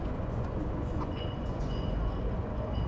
Berlin: Vermessungspunkt Friedelstraße / Maybachufer - Klangvermessung Kreuzkölln ::: 29.05.2011 ::: 00:03
29 May 2011, ~00:00